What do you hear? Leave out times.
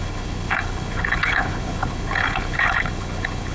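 Bullfinches and siskins pecking and cracking black sunflower seeds in a wooden feeder tray.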